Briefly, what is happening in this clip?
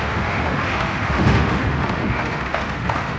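Audience applauding.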